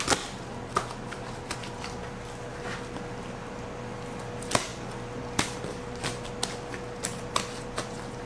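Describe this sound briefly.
Irregular sharp taps and knocks from dough slabs and a plastic scraper handled on a stainless steel worktable.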